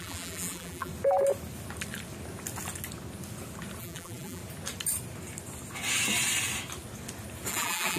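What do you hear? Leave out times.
Eating rice by hand from a steel plate: fingers mixing and scooping rice and dal against the plate, with chewing, in short scattered bursts.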